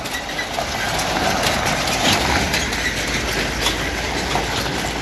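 Semi-truck with an empty flatbed semi-trailer pulling away across gravel: a steady low engine rumble with the empty trailer rattling as it rolls, a little louder in the middle.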